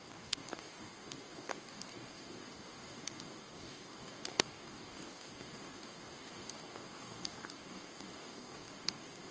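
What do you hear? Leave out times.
Wood fire burning: a soft, steady hiss with scattered sharp crackles and pops from the burning logs.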